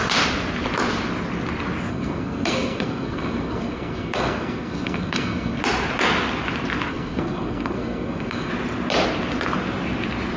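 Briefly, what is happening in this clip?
Baseballs smacking into leather gloves during a game of catch.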